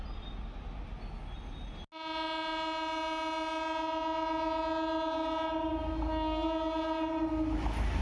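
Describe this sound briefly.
Indian Railways diesel train running past with steady rumble and wheel clatter.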